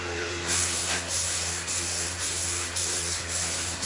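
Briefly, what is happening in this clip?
Aerosol can of Rust-Oleum Peel Coat rubberized coating spraying in long passes, laying down a wet coat: a steady hiss, broken now and then by brief pauses as the nozzle is let off.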